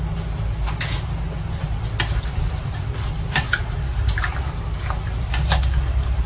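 A spatula tossing sliced cucumber, radish and pork stomach in a ceramic bowl: a louder knock right at the start, then scattered light clicks and taps at an uneven pace as the spatula meets the bowl and the food.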